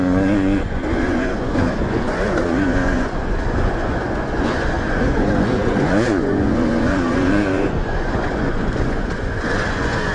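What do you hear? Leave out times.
Dirt bike engine heard on board while riding a motocross track, its pitch rising and dropping over and over as the throttle opens and closes through the gears, with other bikes running nearby.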